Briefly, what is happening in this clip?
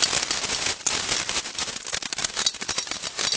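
Plastic wrap and packing foam crinkling and rustling as they are pulled off an aluminum fuel tank, in a dense run of irregular crackles.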